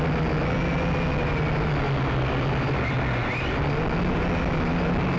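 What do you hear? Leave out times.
A drone's electric motors and propellers whining loudly and steadily, heard close up from the drone's own camera, the pitch wavering slightly up and down in flight.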